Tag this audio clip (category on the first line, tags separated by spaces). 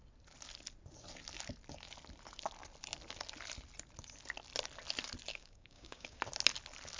Sound effects > Objects / House appliances
flesh goop goopy gore gross slime sloppy slosh squish water wet